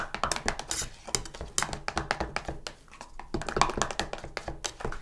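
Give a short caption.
A chopstick stirring chalk paint in a metal paint tin, with quick irregular taps and knocks against the sides of the tin and some scraping.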